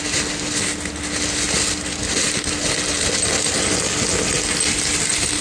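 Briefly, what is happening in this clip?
Fingernails scratching and brushing the flip sequins of a reversible sequin pouch, a fine crinkly rustle of many tiny clicks.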